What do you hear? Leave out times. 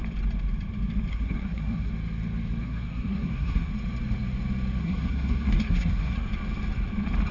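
Car engine running steadily under load as the vehicle climbs a steep mountain road, heard from inside the cab.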